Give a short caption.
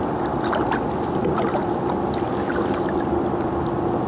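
Water lapping and splashing in small sharp bursts against a kayak hull as a hooked smallmouth bass is played close to the boat, over a steady low hum.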